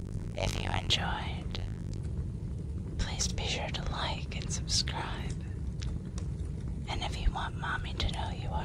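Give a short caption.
Soft, close-miked whispering in several short phrases separated by pauses, with a few sharp mouth clicks.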